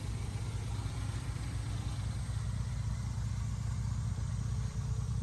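Small Suzuki Jimny engine running steadily at low revs, a low, even rumble as the 4x4 crawls slowly along a dirt trail.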